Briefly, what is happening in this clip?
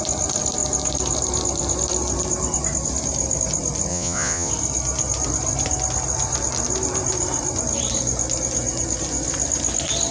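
Insects trilling: a steady, high-pitched, fast-pulsing chorus, with a few faint clicks.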